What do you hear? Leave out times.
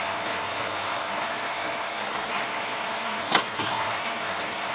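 External nozzle vacuum packing machine running with a steady hum and hiss.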